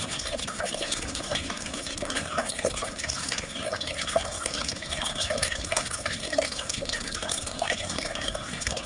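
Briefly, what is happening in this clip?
Steady trickling and bubbling water, an even running splash full of fine droplet crackle, as from an aquarium's filter outflow or air bubbles breaking at the surface.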